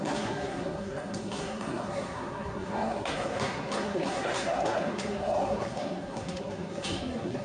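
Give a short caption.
Celluloid table tennis ball clicking in scattered, irregular taps, over the murmur of spectators in a large hall.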